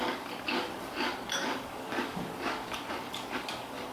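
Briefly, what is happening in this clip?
A person chewing a mouthful of crunchy Magic Spoon Cocoa cereal in milk.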